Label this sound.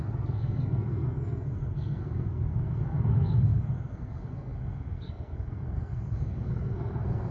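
vehicle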